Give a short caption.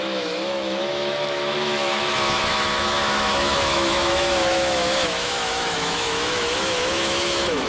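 Supercharged engine of a modified 4x4 pulling truck revving up under load as it pulls the sled.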